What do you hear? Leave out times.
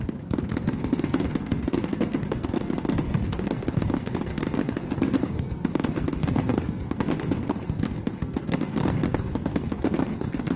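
Aerial fireworks going off in a dense, continuous barrage of rapid bangs and crackles.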